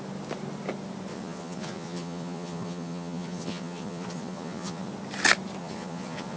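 A plug of turf and soil pressed back into a freshly dug hole by hand, with a few faint soft clicks and rustles, then one short sharp knock near five and a half seconds in. A faint steady low hum runs underneath.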